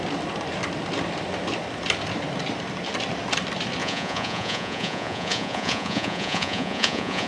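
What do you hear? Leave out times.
Model railway train running along the track, a steady running noise with many sharp clicks of the wheels over rail joints and points.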